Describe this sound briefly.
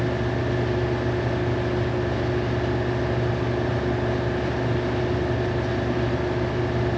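Produce washing machine running steadily, a constant motor hum with several fixed tones.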